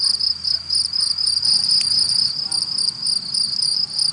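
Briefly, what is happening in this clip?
A cricket singing in the grass: a steady, high-pitched, rapidly pulsing chirp that goes on without a break.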